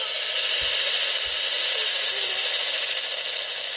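Shortwave radio static from a homemade slug-tuned receiver's loudspeaker, a steady hiss in which a weak distant station's signal is drowning in the noise as it fades. Two soft low thumps about a second in.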